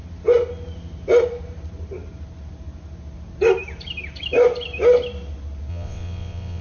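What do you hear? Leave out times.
A dog barking in short single barks.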